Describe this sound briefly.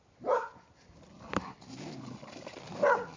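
A dog barking in play.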